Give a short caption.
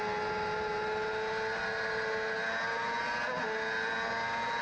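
Crosskart's motorcycle-derived engine running hard at high revs, its pitch climbing slowly under acceleration.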